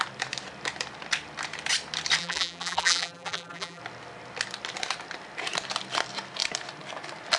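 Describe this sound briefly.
Foil booster-pack wrapper of Pokémon trading cards crinkling and crackling in the fingers as it is worked open by hand, with dense sharp crackles throughout.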